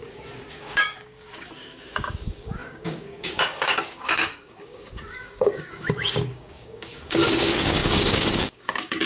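Whole spices clinking into a stainless steel mixer-grinder jar and the lid being fitted. About seven seconds in, the grinder motor runs in one short burst of about a second and a half, then stops sharply: a quick pulse to grind black pepper, fennel and ajwain coarsely.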